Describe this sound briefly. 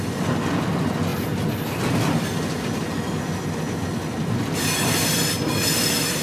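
Diesel locomotive heard from inside its cab while moving.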